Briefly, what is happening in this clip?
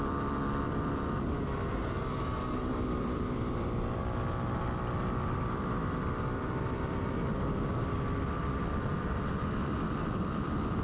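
Honda XR250 Tornado's 250 cc single-cylinder four-stroke engine running hard on track, its pitch dipping and climbing as it is accelerated and shifted up through the gears.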